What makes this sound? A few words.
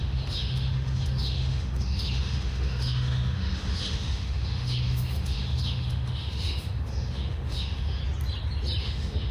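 bird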